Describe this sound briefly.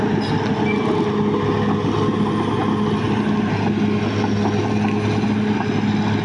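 Caterpillar D6R XL crawler bulldozer's diesel engine running steadily as the machine moves off.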